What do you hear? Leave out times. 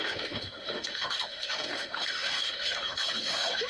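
Sea water lapping and splashing against the hull of a small outrigger boat, an uneven, flickering wash of water sound.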